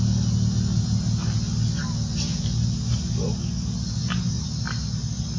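Outdoor ambience of a steady high insect drone over a low rumble, with a few faint short chirps and clicks scattered through the middle.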